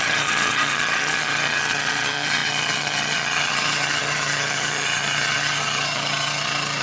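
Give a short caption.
Small engine of a walk-behind power cultivator running under load as it tills soil. The sound is continuous, swelling and easing slightly in loudness as it works.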